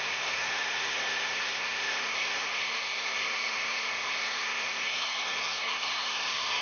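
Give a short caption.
Corded electric drill running steadily, spinning a balsa stick as it is fed through a handmade dowel cutter.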